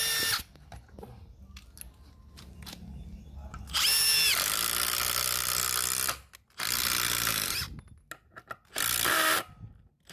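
Makita TD170 18 V cordless impact driver driving long screws into wood in bursts: a short one at the start, a longer one of about two seconds from about four seconds in, then three shorter ones. Each burst opens with a rising motor whine, then a dense hammering rattle as the screw goes in.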